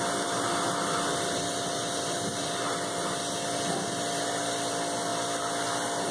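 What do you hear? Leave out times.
Stihl RE 109 electric pressure washer running steadily, its motor-driven pump making a constant hum while the high-pressure jet hisses onto a car.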